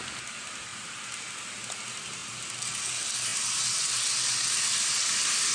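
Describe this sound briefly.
N-gauge model trains running on the track: a steady whirring hiss of small motors and wheels with a faint low hum.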